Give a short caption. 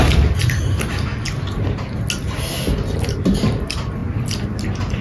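Close-up eating by hand: mouth chewing and soft squishing of rice being mixed with the fingers.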